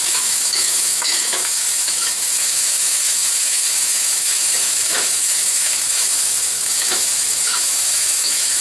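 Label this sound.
stir-frying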